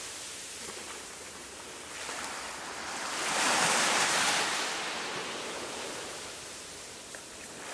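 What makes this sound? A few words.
sea waves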